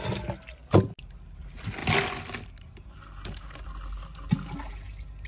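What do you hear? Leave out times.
Water pouring and splashing from a glazed clay basin while vegetables are washed in it by hand, in a series of separate pours and sloshes with a few knocks of the basin.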